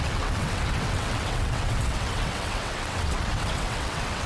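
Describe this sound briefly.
Heavy rain pattering and splashing onto a flat surface covered in standing water, a steady hiss of drops.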